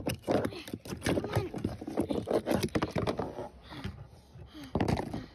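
Water sloshing and splashing, with knocks and scrapes of ice pieces and plastic toy horse figurines, as the horses are pushed through icy water in a plastic tub; wordless voice sounds come in at times, and the splashing fades near the end.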